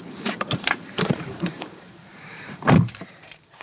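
Scattered small clicks and rustles of handling inside a car cabin, with one loud sharp knock about three seconds in and a shorter sharp click near the end.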